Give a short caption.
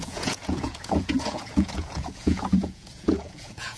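Water slapping and knocking against the hull of a small fishing boat.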